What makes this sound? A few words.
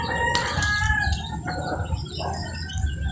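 rooster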